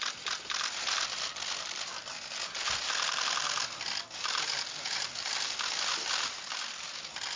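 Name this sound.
camera shutter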